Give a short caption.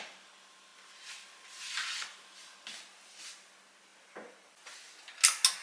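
Soft knocks of a wooden kitchen cabinet being handled.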